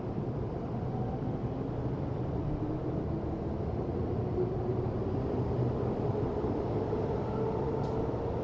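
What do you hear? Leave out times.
MTR Island Line electric train (M-train) pulling out of the underground platform: a steady rumble and hum.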